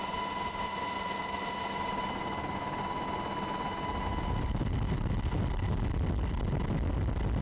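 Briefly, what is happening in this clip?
UH-60 Black Hawk helicopter in flight, heard from its open cabin door.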